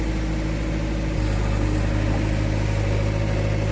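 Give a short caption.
Diesel engines of a JCB 3DX backhoe loader and a farm tractor running steadily, mostly around idle.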